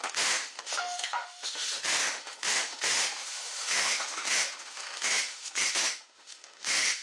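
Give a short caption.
Two full-auto Umarex CO2 BB guns firing short rapid bursts, about a dozen bursts in all, with the BBs hitting drink cans and plastic milk jugs.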